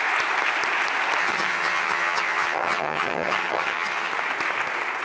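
Audience applauding: a dense, steady applause of many hands that slowly fades toward the end.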